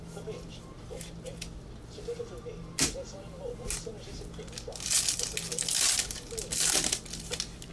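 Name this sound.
card pack wrapper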